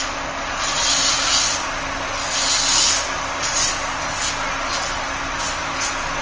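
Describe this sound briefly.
Merkur 34G double-edge safety razor with a Rapira blade scraping through stubble in many short strokes, each a crisp rasp.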